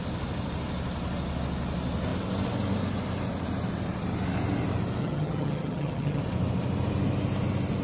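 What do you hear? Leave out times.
Komatsu D155A crawler bulldozer's diesel engine running steadily under working load.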